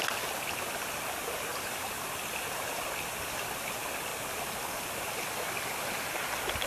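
Creek water flowing steadily, with one sharp click less than half a second in.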